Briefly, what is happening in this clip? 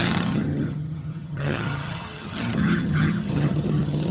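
Dirt bike engines running on a supercross track, revving up and down with the throttle and gear changes.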